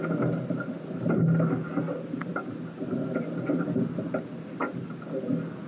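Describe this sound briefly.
Wind rumbling on an action camera's microphone, with scattered knocks and splashes from a hooked bass being reeled in and lifted out of the water, and a low hum that comes and goes.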